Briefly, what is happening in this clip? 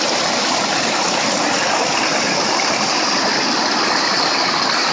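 River water pouring over a low concrete weir and churning below it: a steady, even rush of water.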